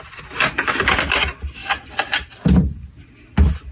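Rattling clicks of a Norinco Type 97 bullpup rifle being taken down by hand: the rear takedown pin is worked out and the back plate pulled off the receiver. Two heavier knocks follow in the second half.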